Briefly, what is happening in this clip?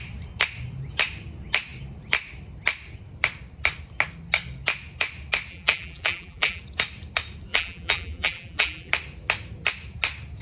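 Claw hammer tapping again and again on a hand-held fossilized clam to chip off part of the rock.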